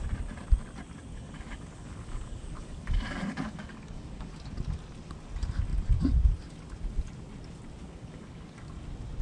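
Hose water flushing through a clogged heater core and pouring out of a clear drain tube into a plastic bucket, a steady splashing patter. Low rumbles and a sharp thump about half a second in, with the loudest rumbling about five and a half to six and a half seconds in.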